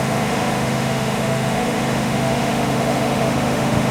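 Portable engine generator running steadily, a constant, rather loud engine hum.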